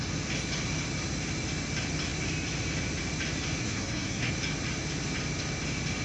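Industrial machinery running steadily and loudly, with a faint constant high whine and a few light clicks: the pallet conveyor of a vacuum cooler drawing loaded pallets into the cooling chamber.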